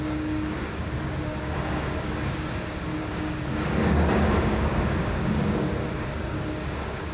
construction noise out my window at midnight
Marmara Bölgesi, Türkiye